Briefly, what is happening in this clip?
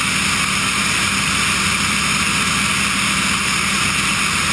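Remos G3/600 light-sport aircraft's Rotax 912 engine and propeller droning steadily in level cruise, with a strong rush of airflow, heard from a camera mounted outside on the wing.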